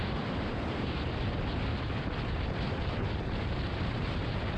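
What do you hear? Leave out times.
Racing kart engine running at speed under a loud, steady rush of noise.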